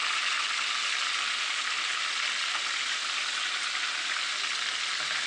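Hot vegetable oil sizzling steadily around breaded meatballs deep-frying in a pan.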